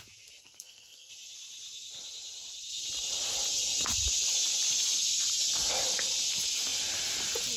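Steady rushing hiss of fast-flowing water, swelling over the first three seconds and then holding even. Footsteps scuff and knock on rock a few times, one clearer knock about four seconds in.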